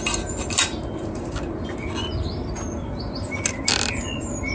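Sharp metallic clicks from a metal-detecting shovel's adjustable metal shaft being handled, the loudest just under a second in, and a brief rattling scrape about four seconds in. Small birds chirp in the background.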